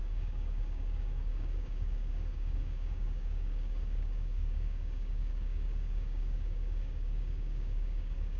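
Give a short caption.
Lockheed U-2 spy plane's jet engine heard from afar as a steady low rumble.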